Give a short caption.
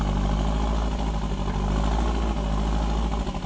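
JCB 3DX backhoe loader's diesel engine running under hydraulic load as it digs and loads soil, its engine speed rising and falling now and then. A few sharp knocks stand out over it.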